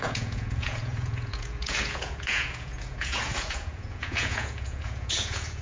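Footsteps crunching on debris and rubble, irregular steps about once a second, over a low steady rumble.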